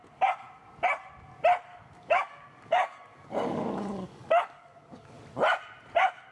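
A dog barking over and over in a steady rhythm, a bit under two barks a second, with one longer, drawn-out cry about halfway through.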